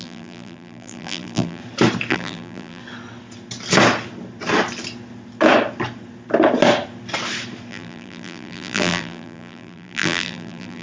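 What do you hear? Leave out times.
Chef's knife cutting through pechay (bok choy) stalks and knocking on a cutting board: a dozen or so sharp, irregular chops.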